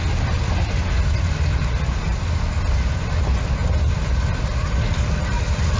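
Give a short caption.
Small battery-electric 50 cm narrow-gauge park train running along its track: a steady rumble and hiss of wheels on the rails as it approaches and passes.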